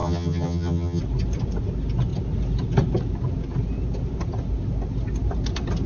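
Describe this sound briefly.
Scattered sharp clacks and squeaky calls from a huge flock of grackles, heard from inside a car over a steady low hum.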